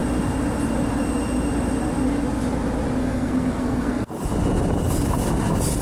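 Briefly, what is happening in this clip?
CAF SRV-1 light rail train running, heard from an open window: steady rolling rumble with a low humming tone.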